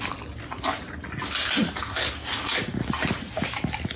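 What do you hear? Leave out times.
Norwegian Elkhound crunching and chewing a raw chicken leg, its teeth cracking the bone in irregular sharp crunches.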